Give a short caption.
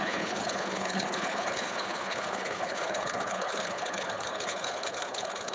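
Headstock gear train of a 1956 Pratt & Whitney 12C lathe running with its cover off, a steady mechanical clatter of gears meshing and clutch packs turning in oil.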